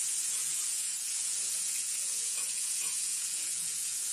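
Turmeric-rubbed fish pieces sizzling steadily as they fry in very hot oil in a kadai on high heat, with a few light scrapes and taps of a metal spatula moving them.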